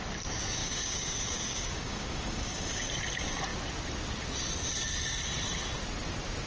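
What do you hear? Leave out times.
A scuba diver's regulator breathing underwater, heard through the camera housing.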